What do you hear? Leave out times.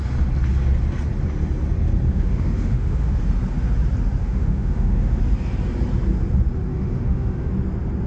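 Car driving slowly over a rough street: a steady, loud low rumble of road and engine noise.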